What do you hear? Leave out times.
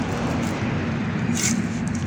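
Rustling and handling noise.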